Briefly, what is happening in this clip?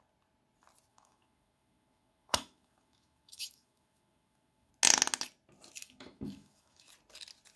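Plastic zip-lock bags full of slime being handled and squeezed: scattered crinkles and rustles of the plastic.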